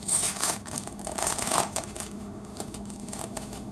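Plastic trading card pack wrapper crinkling as it is handled and opened, loudest in the first two seconds and then dropping to lighter rustling and small ticks.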